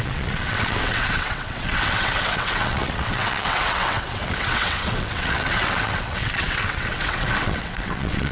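Wind rumbling on the microphone of a downhill skier's camera, with skis hissing and scraping on packed snow in repeated swells.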